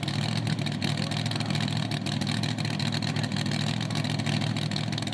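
Dodge Hemi V8 of a super modified 2WD pulling truck idling loud and steady, holding an even pitch without revving.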